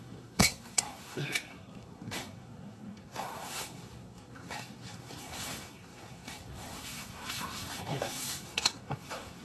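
Clanks, knocks and scrapes of a foundation-pier hydraulic jack being lifted out and precast concrete pier cylinders being handled. One sharp clank just under half a second in is the loudest, followed by scattered smaller knocks.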